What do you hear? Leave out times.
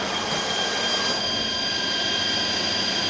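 Johnford HMC500 horizontal machining centre running a pallet change.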